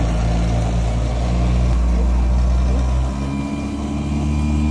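Boat outboard motors running under way. About three seconds in, the engine note changes: the deep low hum gives way to a higher steady note.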